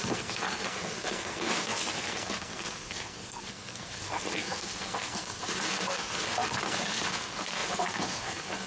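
Rustling and scuffing of quilted whelping-box bedding and paper as 12-day-old Samoyed puppies crawl over it, with a few faint, brief puppy squeaks.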